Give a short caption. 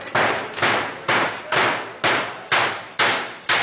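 A hammer nailing a wooden plank laid on corrugated metal sheeting.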